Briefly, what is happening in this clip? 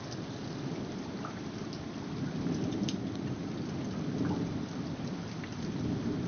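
Thunderstorm.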